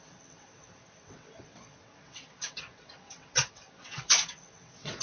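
Cloth rustling as hands slide over and smooth a length of trouser fabric on a padded cutting table: a quiet start, then a handful of short brushing swishes from about halfway in.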